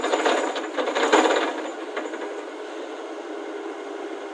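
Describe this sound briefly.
Heavy machinery at work.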